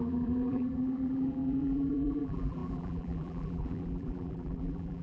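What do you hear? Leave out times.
Supermoto motorcycle engine heard from the rider's own bike, running at a steady cruise.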